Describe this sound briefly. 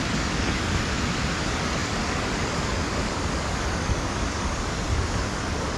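Steady rushing roar of a waterfall in spate, swollen by heavy rain.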